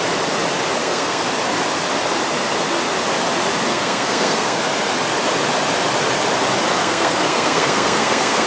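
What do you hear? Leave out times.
Small waterfall and a mountain stream running over rock ledges.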